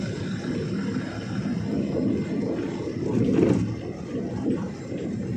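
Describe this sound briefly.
Truck on the move: engine and road noise, a rumble that rises and falls without any clear tone.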